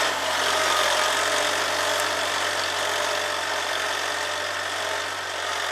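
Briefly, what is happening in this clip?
Engine of a small Scout tractor running steadily as it pulls a plough through grassy soil.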